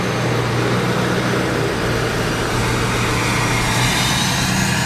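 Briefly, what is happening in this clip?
LBZ Duramax 6.6-litre V8 turbo diesel of a 2006 Chevrolet Silverado, heard through a 5-inch straight-pipe exhaust.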